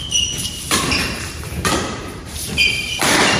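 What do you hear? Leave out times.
Doubles badminton rally.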